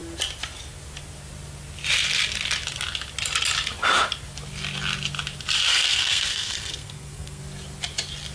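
Cardstock shaker ornament rustling and scraping against a hole punch as it is worked into position, in three short bursts, with a sharp click about four seconds in.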